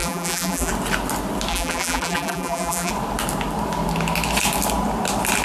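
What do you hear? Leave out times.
Foil packet of modelling dough crinkling as soft white dough is pinched out of it and pressed into a thin plastic mould, in irregular crackles and small taps. A faint steady hum runs underneath.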